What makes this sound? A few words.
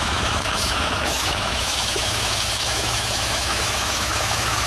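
waterfall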